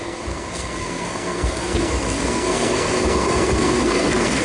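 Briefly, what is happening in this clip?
Enoshima Electric Railway (Enoden) electric train creeping round a tight curve through houses and passing close by, growing louder as it nears. There are a few sharp wheel clicks over the rail joints.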